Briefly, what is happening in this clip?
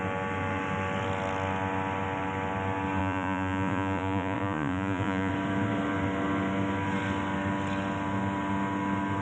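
Suzuki van's engine running steadily at cruising speed, heard from inside the cab with road noise, its drone holding an even pitch.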